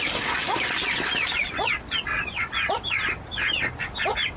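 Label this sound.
chickens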